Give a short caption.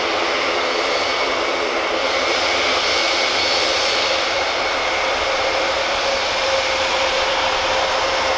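Airbus A400M Atlas's four Europrop TP400-D6 turboprops running as it taxis, a steady propeller drone with several low humming tones and a high whine.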